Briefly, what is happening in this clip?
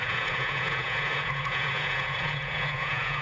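Dirt Modified race car's V8 engine running hard at racing speed, heard from inside the cockpit.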